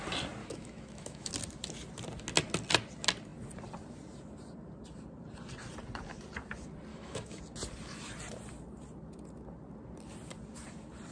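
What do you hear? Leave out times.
Paper pages of a thick textbook being turned and flipped, rustling and sliding against each other.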